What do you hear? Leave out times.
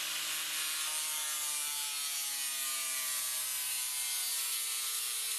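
Angle grinder spinning a cardboard cutting disc into a thin wooden strip, a steady motor whine over a hissing, rubbing friction noise. The disc cuts by friction heat rather than teeth, and the motor's pitch sags slowly as the disc bears into the wood.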